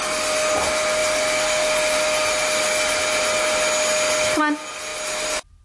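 Vacuum cleaner running steadily, a constant whir with a steady tone in it. A short vocal sound comes near the end, and then all sound cuts off suddenly.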